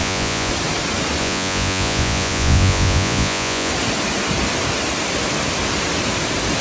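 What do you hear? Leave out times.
Steady rushing roar of a tall waterfall plunging into its pool, with a few brief low rumbles now and then.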